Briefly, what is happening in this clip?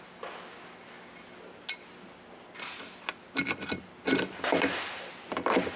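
Clicks and knocks of a screw and plastic parts being handled.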